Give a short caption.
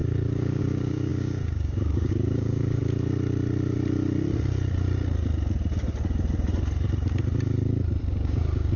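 Kawasaki KLX 140G dirt bike's single-cylinder four-stroke engine running under load on a trail, revs rising and falling over and over as the throttle is opened and closed.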